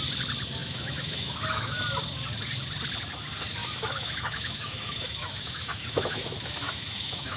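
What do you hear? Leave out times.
Chickens clucking on and off, short scattered calls over a steady high hiss.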